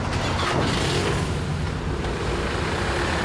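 A vehicle's engine running steadily, with a door slamming shut about half a second in.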